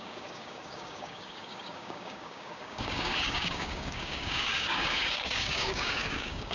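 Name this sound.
wood fire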